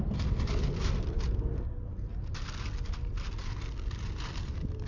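A bag crinkling and rustling in quick, dense crackles, easing off briefly about two seconds in, over a steady low rumble.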